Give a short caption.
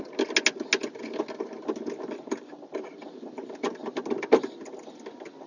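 Metal clinking and clattering as scrap expansion-valve parts (copper tubing and brass valve bodies) are handled and worked apart with pliers and cutters on a wooden workbench.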